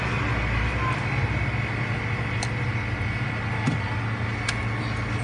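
Steady low hum and background noise of a workshop, with a few faint sharp clicks as a thin metal tool works at a phone's circuit board.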